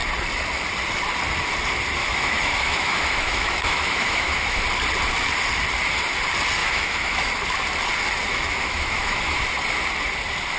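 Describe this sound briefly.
Rushing whitewater of a river running high after a flood, heard from a kayak in wave trains: a steady, even rush of churning water with small splashes of paddle strokes.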